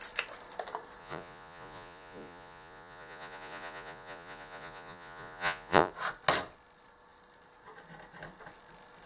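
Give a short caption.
Cotton bud scrubbing the solder pads of a circuit board: scratchy rubbing strokes with scattered clicks, and a couple of sharper knocks late on.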